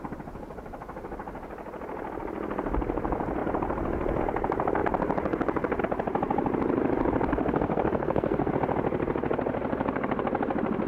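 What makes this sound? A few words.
helicopter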